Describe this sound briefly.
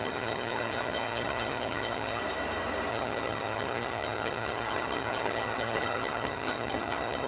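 VIA Rail Renaissance passenger cars rolling steadily past, a continuous rumble of wheels on rail.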